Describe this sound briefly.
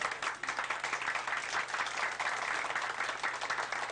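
Audience applauding.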